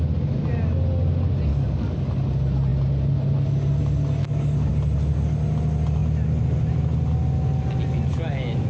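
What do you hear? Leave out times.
Interior of a Volvo B7TL double-decker bus on the move, its six-cylinder diesel engine giving a steady low rumble.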